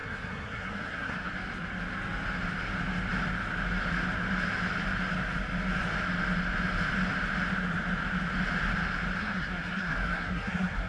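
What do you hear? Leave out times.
Can-Am Outlander ATV engine running steadily at speed, with tyre and wind noise from riding on gravel.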